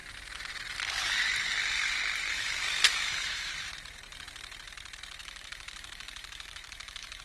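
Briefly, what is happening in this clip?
Syntelmann tele-manipulator's mechanical hand squeezing a thin metal ring with about 120 pounds of pressure.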